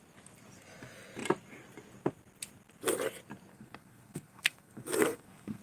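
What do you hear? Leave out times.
Close-up eating sounds: chewing and small wet mouth clicks and smacks, scattered and irregular, as food is eaten with the fingers.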